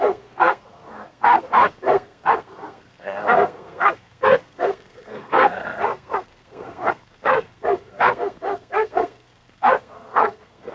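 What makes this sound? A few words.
dog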